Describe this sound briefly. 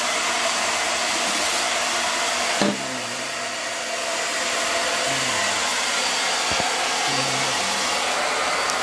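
Steady, fairly loud whooshing noise of a fan or blower.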